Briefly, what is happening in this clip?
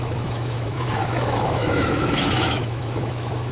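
Gloved hand handling a large yellowtail fillet on paper.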